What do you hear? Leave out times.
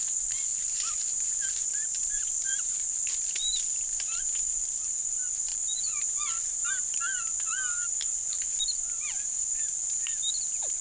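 Steady high-pitched drone of forest insects, with many short chirping calls scattered through it. Occasional soft rustles and clicks come from capuchin monkeys foraging in the dry leaf litter.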